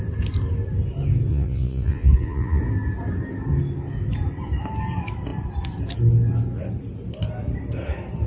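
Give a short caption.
Chickens clucking and a rooster crowing, with scattered sharp crackles from the wood fire burning under the pot.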